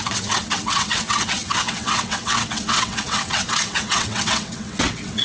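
Hand-twisted pepper mill grinding black pepper: a rapid, even run of crunchy clicks from the ratcheting grinder, then a single sharp knock near the end.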